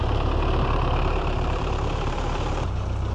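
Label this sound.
tractor engine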